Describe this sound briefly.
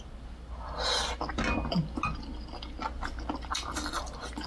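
A person chewing spicy boneless chicken feet. Soft, irregular mouth smacks and clicks come at uneven intervals over a quiet background.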